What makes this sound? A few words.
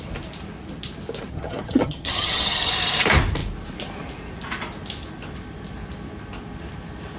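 cordless driver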